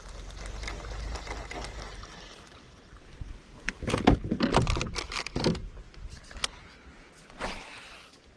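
A kayak being paddled: a low rumble at first, then a run of hard knocks and clunks about four to six seconds in, and a softer swish near the end.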